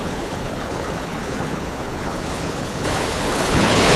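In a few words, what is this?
ocean waves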